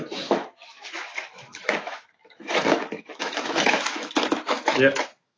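Metal hand tools clattering and rattling in a box as they are rummaged through, in an irregular run of short clatters.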